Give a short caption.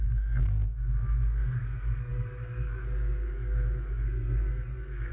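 Light-rail train running along the track, heard from a camera on the front of the train.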